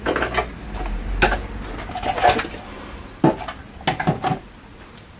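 Scattered faint plastic clicks and knocks from a Hoover Enigma Evo bagged upright vacuum cleaner being handled as its bag door is unclipped and taken off.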